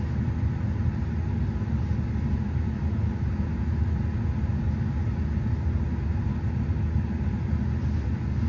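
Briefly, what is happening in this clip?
Steady low rumble with a faint constant hum, heard inside a car cabin.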